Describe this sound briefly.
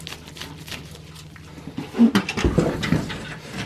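Scattered clicks, taps and metal clanks as a Dell Precision T5500's steel chassis and front I/O panel are worked loose by hand and unscrewed.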